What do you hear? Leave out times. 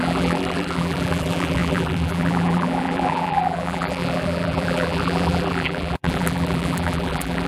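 Street ambience dominated by a steady wash of road traffic, with faint passing engine tones.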